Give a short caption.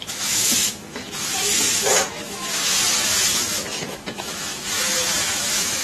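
Fingers mixing rice and chicken curry on a metal plate.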